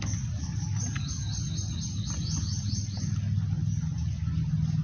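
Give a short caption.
A bird calling.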